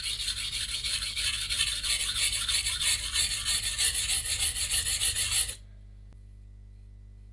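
VG10 santoku blade ground back and forth on a 180-grit coarse whetstone in quick, even strokes, re-setting the edge and raising a burr. The strokes stop abruptly about five and a half seconds in, leaving a low steady hum.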